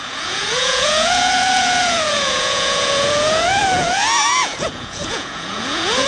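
Brushless motors and propellers of an ImpulseRC Slammed Alien 5 FPV quadcopter whining in flight, the pitch rising and falling with the throttle. The whine dips briefly just after the start and again about four and a half seconds in, then climbs back.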